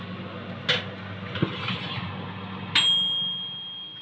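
Oven door and metal baking tray being handled: a couple of light clicks and knocks, then a sharp metallic ding about three seconds in that rings on for over a second, over a low steady hum.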